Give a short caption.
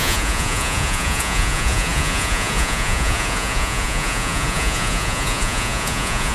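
A strong wind gust of about 45 mph buffeting a security camera's microphone: a heavy, uneven low rumble over a steady rushing hiss of wind through trees.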